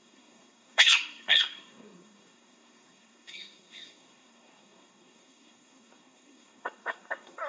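Indian ringneck (rose-ringed) parakeet calling: two loud, shrill, downward-sweeping screeches about half a second apart half a second in, two fainter calls midway, and near the end a quick run of short calls and a wavering call.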